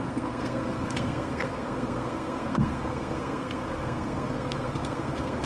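Small precision screwdriver turning screws into a Canon Rebel T3 camera body: faint scattered ticks and clicks, with one louder knock about two and a half seconds in, over a faint steady hum.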